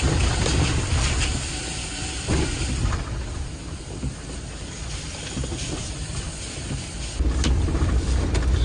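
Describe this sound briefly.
Camper van on the move.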